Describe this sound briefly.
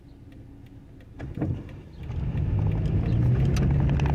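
Car heard from inside the cabin: faint idle hum while stopped.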